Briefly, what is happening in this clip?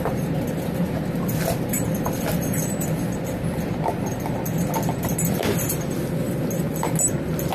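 A large puppy chewing and gnawing on a raw deer leg: scattered clicks and cracks of teeth on bone.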